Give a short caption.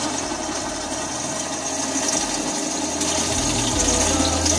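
A bench drill press spins a conical grinding stone against the edge of a hole in a flat steel bar. It gives a continuous grinding whir that grows louder as the jagged, unevenly drilled rim is ground smooth.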